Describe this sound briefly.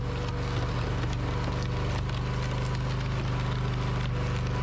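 Log splitter's engine running steadily while wood cracks and splinters as it is forced through the four-way wedge.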